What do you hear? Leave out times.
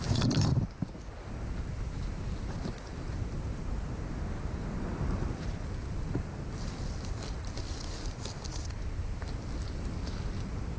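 Wind buffeting the camera microphone as a steady low rumble, with scattered rustles and snaps of someone moving through dry leaf litter in a forest.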